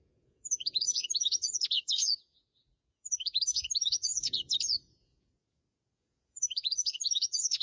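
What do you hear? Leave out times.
European goldfinch (black-headed form) singing.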